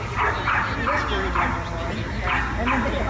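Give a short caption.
A dog barking in short, high yips, in several bursts.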